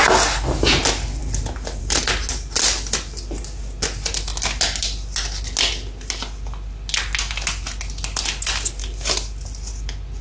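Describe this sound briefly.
Gloved hands handling a pregnancy test's cardboard box and tearing open the test strip's sealed wrapper: an irregular run of crinkles, rustles and small tearing sounds, a few of them louder.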